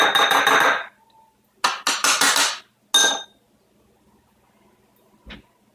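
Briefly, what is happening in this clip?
A metal spoon clinking against a glass bowl while scooping chia seeds.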